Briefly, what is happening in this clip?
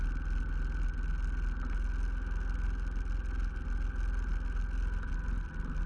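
Honda NT700V Deauville's V-twin engine running under way.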